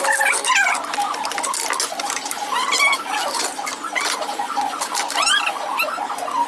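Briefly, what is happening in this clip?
Hands handling the plastic housing and parts of a solar street light, giving scattered clicks and taps, with short, high squeaky chirps heard throughout.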